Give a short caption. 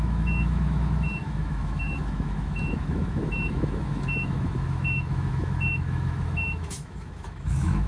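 Diesel dump truck engine revving up and running hard to drive the hydraulic hoist as the loaded bed tips.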